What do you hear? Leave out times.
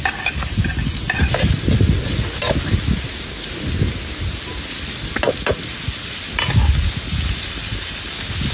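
Food sizzling in a frying pan over a wood fire, with a spoon stirring and scraping in sharp clicks.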